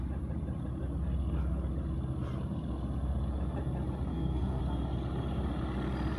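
Weight-shift microlight trike's engine and propeller running steadily as it taxis, a low even rumble.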